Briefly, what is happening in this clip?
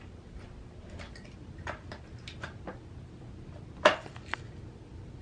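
Plastic treat-dispensing cat feeder clattering, with dry kibble rattling inside it, as a cat noses and paws at the dispenser to work crunchies out. It comes as a run of short clicks.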